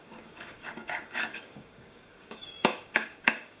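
Knife blade moving through a heap of spiralized courgette noodles on a ceramic plate: soft scrapes, then three sharp ringing clinks of the blade against the plate near the end.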